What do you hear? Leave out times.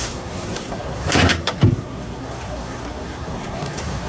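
Excavator cab door being swung shut.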